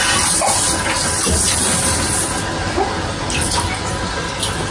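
Water running into a bathtub, a steady splashing hiss that eases off a little toward the end, with three brief faint sounds in the first three seconds.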